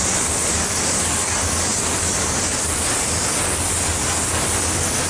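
Airbrush spraying body paint, fed by an air compressor: a loud, steady hiss that starts abruptly.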